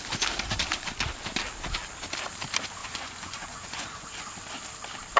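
Hoofbeats of a red dun Quarter Horse gelding moving under saddle: a quick run of thuds and clicks that grows quieter and sparser as the horse moves away. A single sharp click stands out near the end.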